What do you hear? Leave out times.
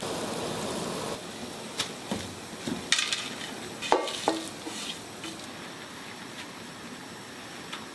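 A run of short kitchen clips: jjajang ramyeon noodles sizzling in a wok as dark sauce is poured from a packet, with clinks of metal utensils against the pan.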